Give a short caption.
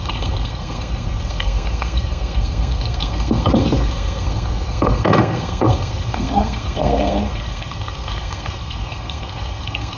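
Onion and garlic sautéing in hot oil in a pan with a steady sizzle. A few sharp clanks of the stirring utensil against the pan.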